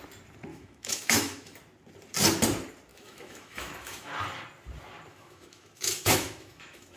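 Handling noise from a hard-shell backpack being unpacked: a handful of short rustling and scraping bursts as plastic packing and the fabric lining are pulled about.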